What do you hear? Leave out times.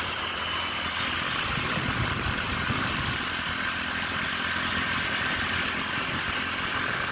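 Motorcycle engine running steadily at cruising speed, with wind rumbling on the microphone in gusts.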